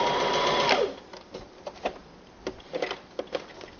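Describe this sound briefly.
Brother MZ53 sewing machine stitching a straight seam.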